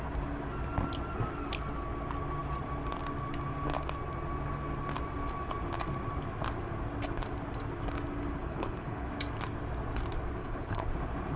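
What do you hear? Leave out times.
Close-up chewing of basmati rice mixed with Milo, with many short sharp clicks of a metal spoon scraping and tapping against the bowl. These sound over a steady low rumble in the background.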